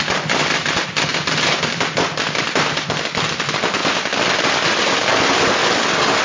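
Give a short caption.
Long strings of firecrackers hung on a frame going off.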